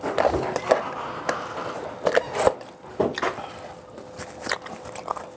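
Close-up eating sounds: crisp bites and crackly chewing, a string of sharp crunches at irregular intervals.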